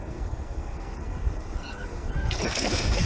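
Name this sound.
fish splash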